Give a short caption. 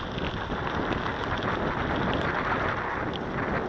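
Wind buffeting the microphone of a camera riding on a bicycle, with tyres rolling and crunching over a gravel dirt road. The rushing noise grows louder as the ride picks up speed.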